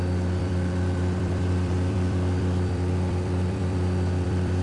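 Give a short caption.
Valdai light aircraft's engine and propeller droning steadily in the cabin during climb-out.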